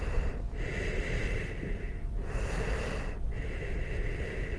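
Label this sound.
breathing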